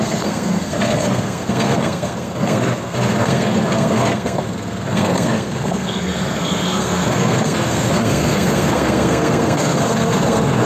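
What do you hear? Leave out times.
JCB backhoe loader's diesel engine running steadily.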